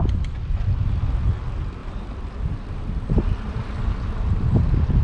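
Wind rumbling across the microphone of a moving camera, an uneven low rumble over a steady hiss, with a few light clicks about half a second in.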